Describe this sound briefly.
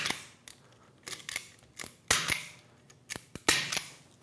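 Nylon zip ties being cinched and their tails cut, giving a string of sharp snaps and clicks. They start quietly.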